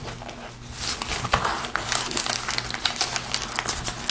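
Crinkling and rustling of a kraft-paper mailer envelope being worked open by hand, with many small crackles and ticks. It is sparse at first and becomes busier from about a second in.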